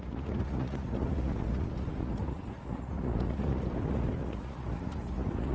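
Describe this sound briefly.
Wind buffeting a helmet-mounted GoPro's microphone and mountain bike tyres rolling fast over a dirt and gravel trail, with scattered clicks and knocks from the bike rattling over stones.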